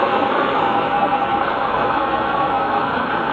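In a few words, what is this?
vehicle engine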